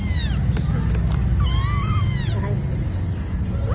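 Young kittens meowing: one meow at the start and another about two seconds in, each rising and then falling in pitch, with a third beginning right at the end. A steady low hum runs underneath.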